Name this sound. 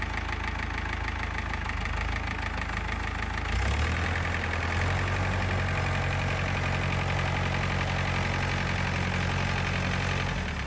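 tractor engine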